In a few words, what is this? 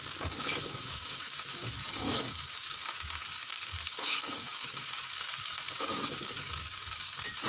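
stir-frying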